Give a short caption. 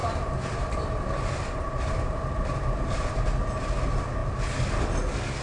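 Old tram running along its rails, heard from on board: a steady rumble of wheels on track with a steady whine and scattered clicks.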